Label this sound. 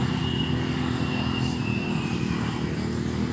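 engine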